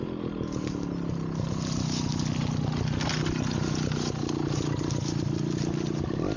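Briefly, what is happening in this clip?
Trials motorcycle engine revved up and down again and again at low speed, the throttle blipped over and over, with scattered clattering knocks.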